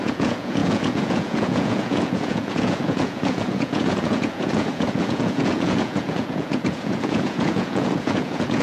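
A dense, unbroken barrage of voladores, hand-launched firework rockets, being fired and bursting: a continuous rapid crackle of many bangs at once.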